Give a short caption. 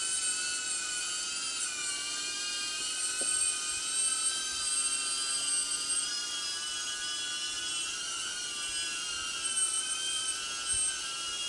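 DJI Avata FPV drone's four ducted propellers whining while it hovers low. The high whine stays steady in loudness but wavers up and down in pitch as the motors hold position.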